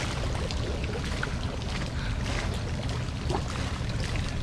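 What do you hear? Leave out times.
Pool water lapping and sloshing at the edge of an outdoor swimming pool, over a steady low rumble of wind on the microphone.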